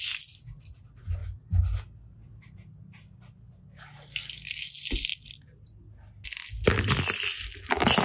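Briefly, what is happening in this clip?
Plastic toys and containers being handled: several bursts of rattling and crinkling.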